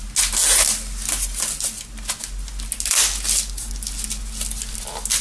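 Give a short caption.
Plastic shrink-wrap film crinkling and tearing as it is peeled off a CD album package by hand, in irregular rustles with a few sharper crackles.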